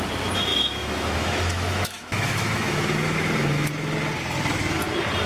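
Street traffic: motor vehicle engines running close by, a steady low hum that breaks off briefly a little over one and a half seconds in.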